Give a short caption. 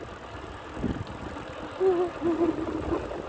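Steady road and wind noise on a moving bicycle.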